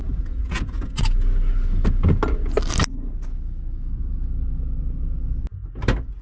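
A car driving slowly, heard from inside the cabin as a steady low engine and road rumble with scattered clicks and knocks. After a sudden cut near the end, keys jangle with a few sharp clicks.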